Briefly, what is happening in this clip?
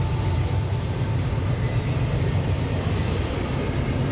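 CSX freight locomotive's horn sounding a chord.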